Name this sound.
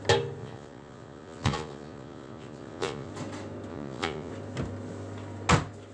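knocks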